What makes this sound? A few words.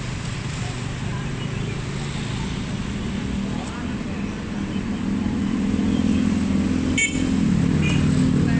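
bus engine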